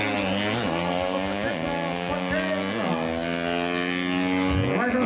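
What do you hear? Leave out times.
Tuned 130cc underbone drag bike launching hard off the line and accelerating away.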